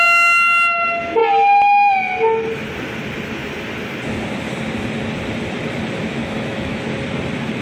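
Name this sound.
train horn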